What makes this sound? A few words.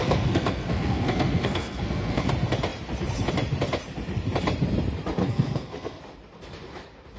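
train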